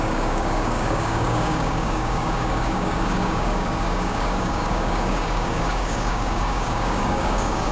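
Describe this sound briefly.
Motor vehicle engine running steadily.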